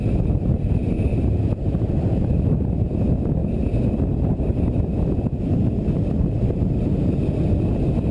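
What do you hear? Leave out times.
Kawasaki motorcycle under way, heard as a steady, dull rumble of engine and wind through a helmet-mounted action camera, with a faint steady whine above it.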